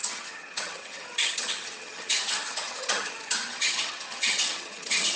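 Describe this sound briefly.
Bicycle rear drivetrain being worked.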